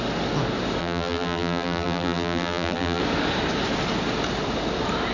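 Steady street traffic noise: the even rumble of motor vehicles on a city street.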